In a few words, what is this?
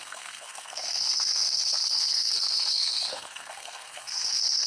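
crested jay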